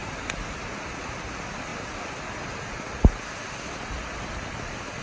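Steady rushing hiss of an approaching storm, with one short, sharp thump about three seconds in.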